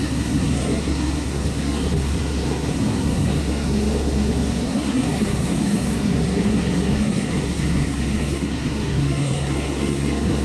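A motor running steadily at constant speed, a low, even hum.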